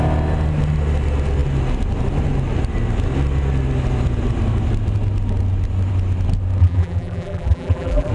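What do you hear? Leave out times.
Classic racing car's engine heard from inside the cabin at racing speed, its pitch climbing under acceleration and dropping back repeatedly as the driver shifts gears and brakes for corners.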